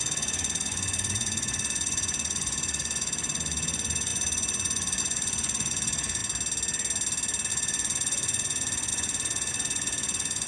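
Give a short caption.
Railroad level-crossing warning bell ringing steadily while the barriers are down, with a low traffic rumble underneath.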